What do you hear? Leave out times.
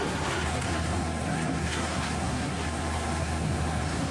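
Truck-mounted concrete pump's diesel engine running steadily with a low drone while the hydraulic boom folds up for transport.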